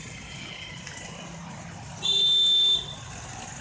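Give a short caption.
Motorcycles riding past at low speed with engines running, and several short horn honks over them.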